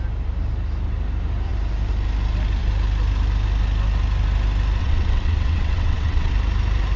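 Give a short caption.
A large vehicle's engine idling steadily close by, a constant low rumble.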